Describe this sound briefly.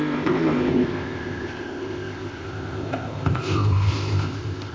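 Electric juicer motor running while pineapple and other produce are fed in and ground. Its hum rises and falls in pitch as the motor slows under each load and speeds up again.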